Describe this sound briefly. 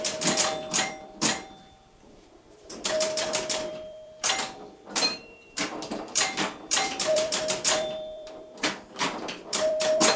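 1974 Williams Skylab electromechanical pinball machine in play: bursts of sharp mechanical clacking from its bumpers, flippers, relays and score reels, with chime bells ringing as points score.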